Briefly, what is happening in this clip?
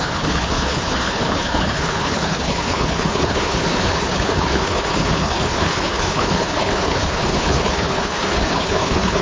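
Small waterfall on a mountain river: a loud, steady rush of falling and splashing water.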